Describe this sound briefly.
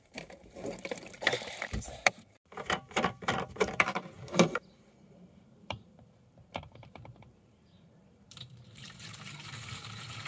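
Plastic containers and packaging being rummaged and knocked about under a wooden bench, with a run of sharp knocks and rustles.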